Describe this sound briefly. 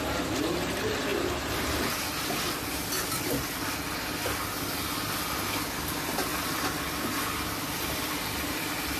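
Chicken and potato curry sizzling in a nonstick pan as it is fried down, stirred with a wooden spatula that knocks sharply against the pan a few times.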